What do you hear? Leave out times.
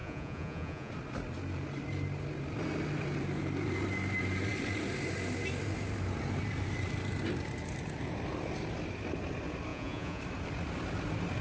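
Flatbed recovery truck's engine running steadily at idle.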